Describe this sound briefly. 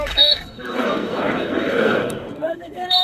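Group of Marine recruits yelling battle cries together in loud repeated bursts during bayonet drill.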